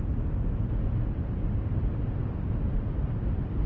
Unterbilk, Düsseldorf, Deutschland - Düsseldorf, Landtag NRW, plenar hall
Inside the plenar hall of the Landtag NRW. The sound of the ventilations and outside ambience reflecting in the circular room architecture. Also to be haerd: door movements and steps inside the hall.
This recording is part of the exhibition project - sonic states
soundmap nrw - sonic states, social ambiences, art places and topographic field recordings